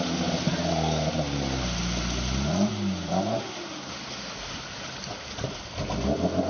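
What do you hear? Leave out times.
Off-road 4x4's engine revving under load.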